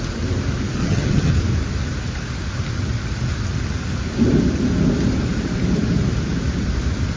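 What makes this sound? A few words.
thunderstorm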